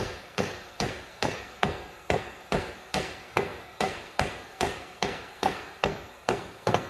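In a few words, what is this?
hammer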